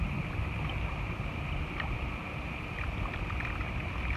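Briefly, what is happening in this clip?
Steady rain hiss with scattered single drop ticks over a low rumble.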